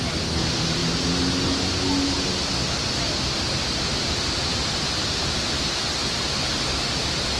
Soundscapes > Urban
051 DMBPARK FOUNTAIN PEOPLE MOTORCYCLE CONSTRUCTION-MACHINE
Sounds recorded between Jardim Botânico and Convento de São Francisco (Coimbra, Portugal, 2018). Recorded with Zoom H4n mk1, using either built-in mics, Røde shotgun (I forgot which model...) and different hydrophones built by Henrique Fernandes from Sonoscopia.
construction, fountain, machine, motorcyle, people